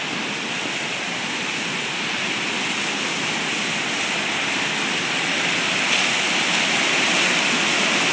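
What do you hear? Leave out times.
Rushing whitewater of a waterfall.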